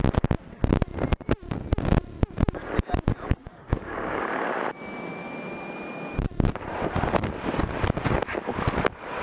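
Grumman single-engine light aircraft's piston engine idling with the propeller turning, heard from inside the cockpit as a dense, irregular crackling and popping. Around the middle it gives way for a couple of seconds to an even hiss with a thin steady whistle, then the crackling returns.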